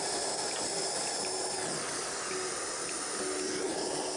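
Small mini torch flame hissing steadily while it heats and shrinks a heat-shrink butt connector on a wire.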